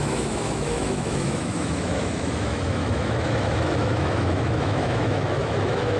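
A pack of topless dirt late model race cars running laps together, their engines a loud, steady, dense drone.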